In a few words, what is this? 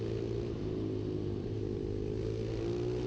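engine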